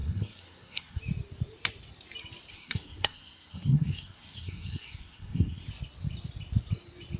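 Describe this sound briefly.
Wet clay being pressed and patted by hand into a wooden brick mould: irregular dull thuds with a few sharp knocks.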